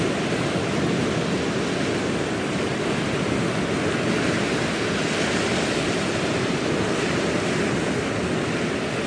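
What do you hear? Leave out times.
Sea surf breaking on rocks and a stony shore: a steady rushing wash of waves that swells and eases slightly.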